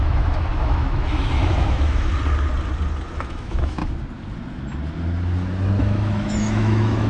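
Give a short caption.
Wind rumbling on the microphone of a road bike on the move, with motor traffic on the road.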